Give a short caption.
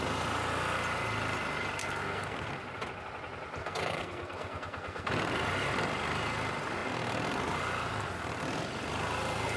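Engine of an open farm utility vehicle running steadily while it is driven over rough grassland.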